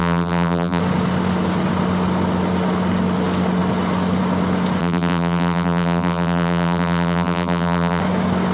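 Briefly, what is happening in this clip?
Class 165 diesel multiple unit heard from inside the carriage while running at steady speed: a constant low diesel drone and hum, with wheel-on-rail noise.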